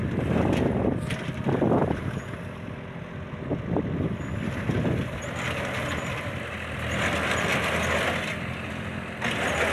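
Tractor engine running steadily under load, driving a front-mounted reaper binder as it cuts standing crop. The sound grows louder about eight and a half seconds in.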